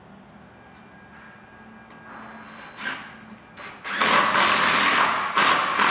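DeWalt cordless drill driving a screw through a pre-drilled attachment hole into the door frame's top rail. A short burst about two and a half seconds in, then the drill runs under load in a few long pulls with brief pauses until just before the end.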